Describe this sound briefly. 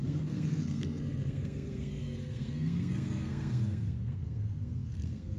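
Ford mud truck engine revving hard while bogging through mud, its pitch climbing and dropping again and again.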